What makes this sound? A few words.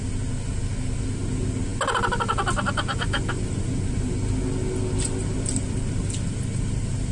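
beep tone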